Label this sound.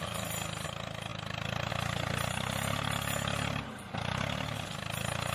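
motor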